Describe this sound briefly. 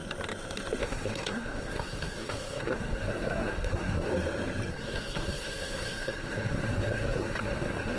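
Scuba diver breathing through a regulator underwater.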